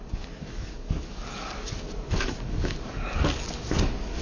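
Rustling and handling of a fabric hammock ridgeline organizer as it is spread out on a tabletop, with a few light clicks and knocks.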